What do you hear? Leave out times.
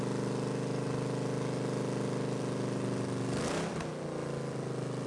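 A Chrysler 361 big-block V8 being started for the first time on a run stand.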